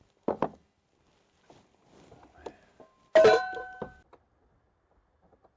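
Metal camp gear being handled: a light double knock about half a second in, some rustling, then a sharp metallic clank about three and a half seconds in that rings briefly.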